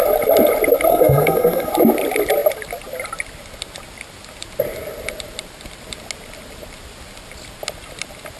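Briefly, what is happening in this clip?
Underwater sound picked up by a camera filming over a shallow reef.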